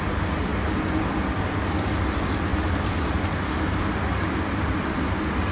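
Steady low rumble and hiss from the lit stove under a pot of simmering payasam, with faint high ticks every couple of seconds.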